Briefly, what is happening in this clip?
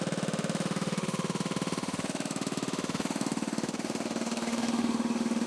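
Murray riding lawn mower's engine running as the mower drives across grass.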